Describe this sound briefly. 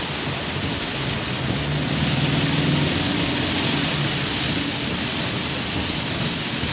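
Heavy rain pelting the windscreen and roof of a moving car, heard from inside the cabin, with the hiss of tyres on the flooded road.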